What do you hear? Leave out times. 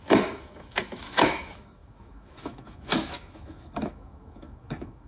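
Hard plastic clicks and knocks from handling a Nespresso Gran Lattissima coffee machine's parts, including its removable water tank being fitted against the machine. About eight irregular knocks.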